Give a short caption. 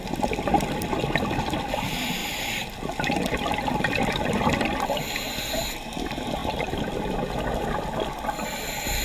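Scuba diver breathing through a regulator underwater.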